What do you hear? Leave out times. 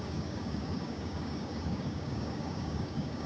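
A steady rumble and rattle of loose crushed coal and river rock sliding and pouring down through the barge's hold as it is unloaded.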